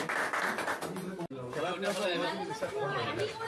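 A small group clapping for about two seconds. The applause cuts off abruptly and gives way to several men talking over one another.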